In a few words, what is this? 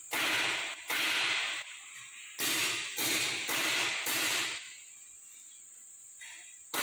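knocks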